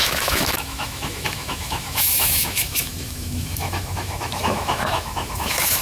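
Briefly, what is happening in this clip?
A lurcher panting faintly, worn out from struggling over rough, lumpy ploughed ground.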